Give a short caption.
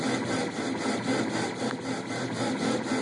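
Stepper motors driving the belt-driven X and Y axes of a home-built mUVe 3D printer gantry during a first test run.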